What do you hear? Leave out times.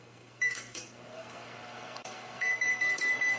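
Electric range's touch control panel beeping as its buttons are pressed.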